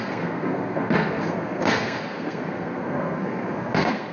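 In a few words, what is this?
fireworks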